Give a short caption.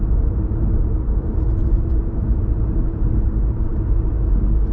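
A car driving, with a steady low rumble of road and engine noise and a constant hum.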